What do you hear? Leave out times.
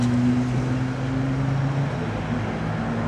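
Steady low hum of a motor vehicle's engine over outdoor traffic noise.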